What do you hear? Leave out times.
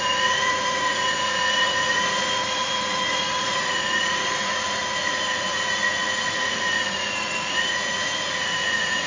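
Blade mSR micro RC helicopter's small electric motors whining in flight, the pitch wavering up and down continually.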